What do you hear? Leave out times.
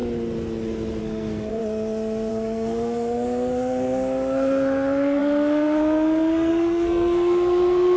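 Yamaha R6 inline-four engine, heard through an Akrapovic Evolution Racing exhaust while riding. It holds a high, loud note whose pitch climbs and falls slowly as the revs change, with a few brief dips along the way.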